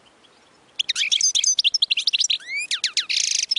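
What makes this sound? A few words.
goldfinch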